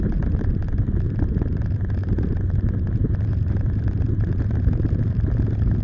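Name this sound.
motorcycle engine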